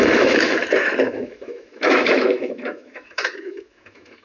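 A lean-to roof of wooden beams and metal sheets crashing down as it is pulled off with ropes: a loud crash of timber and sheet metal at the start that dies away over about a second, then a few more clatters and knocks as pieces settle.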